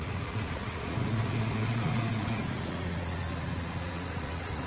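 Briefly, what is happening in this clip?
Grapple skidder's diesel engine working hard under load, revving up and easing off several times as it drags a pickup truck through deep mud.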